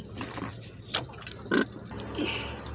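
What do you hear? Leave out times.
Knocks, clicks and rustles of hands handling a fishing line and hook close to the microphone, over a steady low hum.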